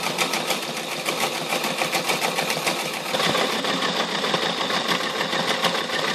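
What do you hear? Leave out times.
A Toyota domestic electric sewing machine stitching a seam through canvas, running steadily at a fast stitch rate with a continuous rapid needle clatter.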